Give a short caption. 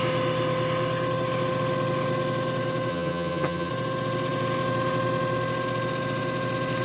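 JFJ Easy Pro disc repair machine's motor running steadily at speed just after being switched on, a constant hum with a steady whine over it.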